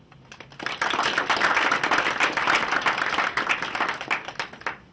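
Audience applauding: the clapping starts about half a second in, quickly builds to full strength, then tapers off near the end.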